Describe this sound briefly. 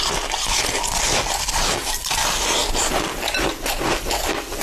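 Close-miked crunching and crackling of a cola-soaked block of fluffy ice being bitten and chewed, a dense run of quick crisp crunches.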